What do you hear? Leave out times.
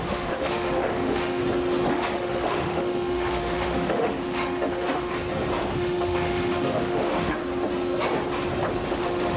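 Sawmill log sorting conveyor running: steel chains clattering with frequent knocks as the logs ride along, over a steady machine hum.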